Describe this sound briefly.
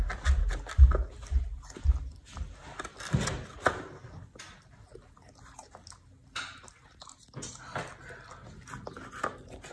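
A husky eating from a small bowl: bouts of chewing and crunching, separated by short pauses.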